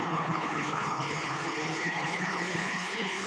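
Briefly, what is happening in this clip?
Engines of several racing go-karts lapping a circuit, their pitch rising and falling as they accelerate and brake for the corners, with the notes of different karts overlapping throughout.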